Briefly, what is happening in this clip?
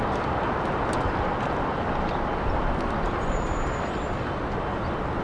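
Steady outdoor background noise, an even rushing haze, with a few faint, irregular knocks.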